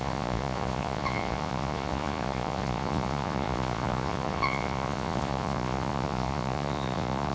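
Steady outdoor background hiss with a low hum, broken by two short, high chirping calls, one about a second in and a louder one just under five seconds in.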